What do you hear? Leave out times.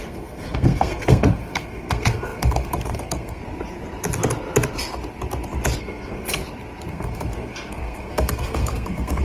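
Typing on a Lenovo ThinkPad X240 laptop's freshly installed backlit replacement keyboard: faint, irregular runs of key clicks.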